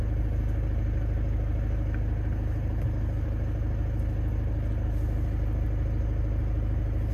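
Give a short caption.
Volkswagen Jetta's engine idling steadily, an even low hum heard from inside the cabin, with a few faint ticks.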